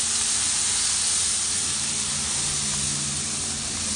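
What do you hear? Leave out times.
Pork belly and chicken sizzling on a gas grill: a steady hiss.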